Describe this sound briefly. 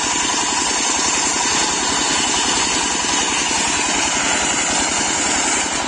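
A belt-driven circular saw on a mobile saw table ripping a teak log lengthwise, its large blade powered by a stationary diesel engine running steadily under load. The cutting noise changes a little as the log is pushed through.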